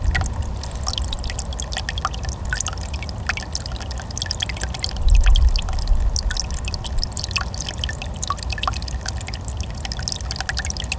Murray's Passage, Minstead, UK - 043 Brook